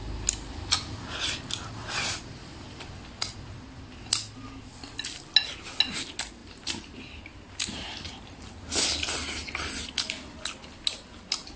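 Close-up eating sounds: someone chewing a mouthful of fried egg and rice, with many short clicks and smacks scattered throughout.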